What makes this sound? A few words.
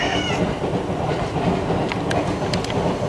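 cat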